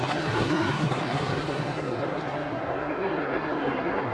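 NASCAR Cup stock car V8 engines running at race speed: a steady engine drone whose pitch climbs slowly near the end.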